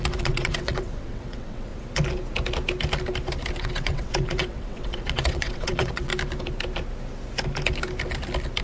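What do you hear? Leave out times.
Typing on a computer keyboard in quick bursts of keystrokes with short pauses between them, over a steady low hum.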